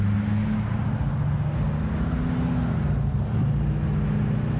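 An engine running steadily, a low hum with its pitch shifting slightly.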